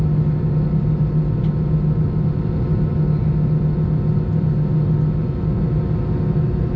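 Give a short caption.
Steady cabin drone of an Airbus A319 standing on the apron, heard from inside the cabin: a loud, even low hum with a steady tone above it.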